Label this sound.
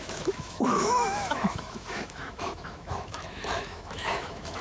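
dog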